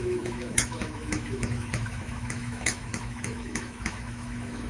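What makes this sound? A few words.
hand tool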